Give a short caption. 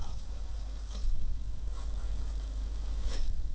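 Soft graphite pencil scratching across paper in a run of strokes as a sketch is traced through to transfer it.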